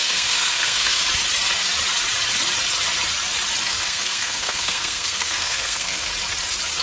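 Whole masala-marinated emperor fish (vilai meen) shallow-frying in hot oil in a pan: a dense, steady, high sizzle.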